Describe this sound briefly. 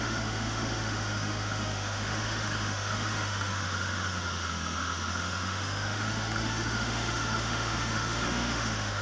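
Engine of a homemade farm truck running steadily.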